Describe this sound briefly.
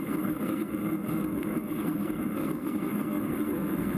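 Mountain bike rolling over a gravel road, heard from a camera mounted on the bike: a steady low rumble of tyres on gravel with small rattles and wind on the microphone.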